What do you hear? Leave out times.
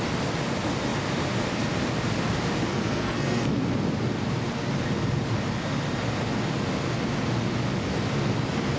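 Steady, loud machinery din inside the machinery deck of the Silver Spade, a Bucyrus-Erie 1850-B stripping shovel, with its heavy machinery running throughout.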